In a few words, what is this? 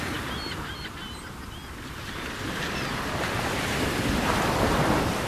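sea waves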